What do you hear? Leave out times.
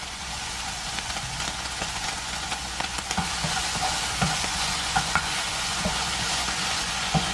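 Shrimp, ham and diced bell pepper sizzling with minced garlic in a non-stick frying pan, stirred with a spatula that scrapes and taps on the pan.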